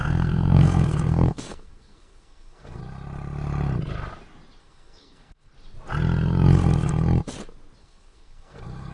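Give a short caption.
A run of animal calls.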